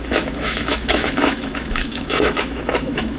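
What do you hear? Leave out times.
Chewing a mouthful of napa cabbage kimchi.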